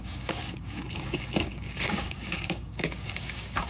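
Scissors cutting through packing tape and cardboard: a handful of sharp, irregular snips with crinkling and scraping between them.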